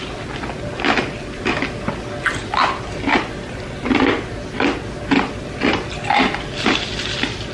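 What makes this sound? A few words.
ice chewing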